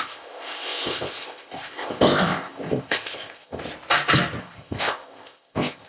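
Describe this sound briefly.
Handling noise.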